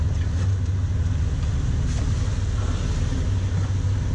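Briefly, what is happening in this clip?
Sportfishing boat's engine running steadily, a deep, even drone.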